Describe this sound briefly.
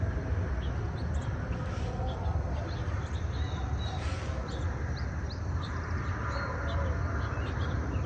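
Rural dawn ambience: birds chirping here and there over a steady low rumble.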